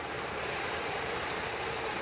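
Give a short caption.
Sugarcane chopper harvester working through standing cane, its engine and cutting and chopping gear running steadily under load, with the tractor hauling the cane trailer running alongside.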